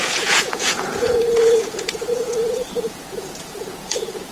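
Black grouse cocks bubbling at their lek: a low, cooing warble that comes and goes, with a sharp click about four seconds in.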